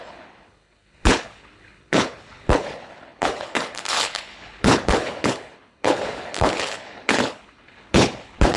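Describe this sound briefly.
Small consumer repeater fireworks firing shot after shot into the air.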